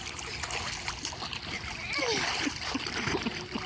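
Pool water splashing and sloshing as a child moves about in it. Faint voices come in briefly in the middle.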